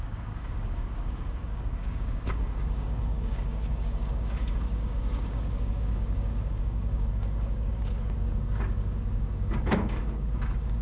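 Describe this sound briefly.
A vehicle engine idling steadily with a low, even hum.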